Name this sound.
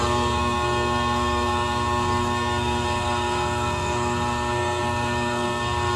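departure bell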